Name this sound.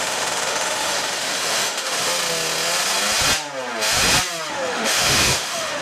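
two-stroke engine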